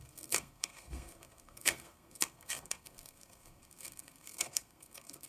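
Fibreglass-tipped cleaning pen scrubbing alkaline corrosion off the battery contacts of a Sony MZ-N707 MiniDisc player: short, irregular scratches and clicks.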